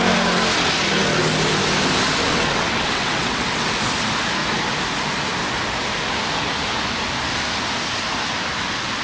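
Steady hiss of a rain-wet city street, with traffic on the wet road. A vehicle's low engine hum runs under it for the first two seconds or so.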